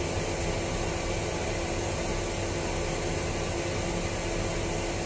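Steady mechanical hum and hiss of a small fan or motor running, with a constant low tone and no changes.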